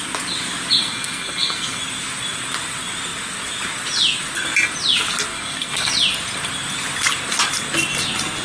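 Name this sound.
bird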